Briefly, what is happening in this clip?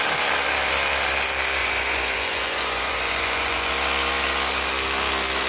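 Ridgid Octane cordless rotary hammer, set to hammer-plus-drill, running steadily under load as its bit hammers through 6-inch cured concrete.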